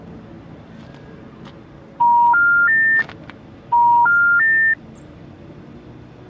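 Phone special information tone: three rising beeps, each sequence about a second long, played twice. It is the signal that the call cannot be completed.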